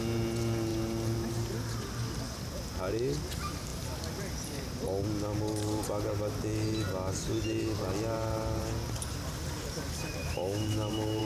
Aclimação, São Paulo - State of São Paulo, Brésil - Krishna Believers
In the park Aclimaçao in Sao Paulo, two people are meditating for Krishna.
People are walking around, the city is in background.
Recorded by a Binaural Setup with 2 x Sanken COS11D on a Handy Recorder Zoom H1
Sound Reference: 170213ZOOM0009
13 February, 18:00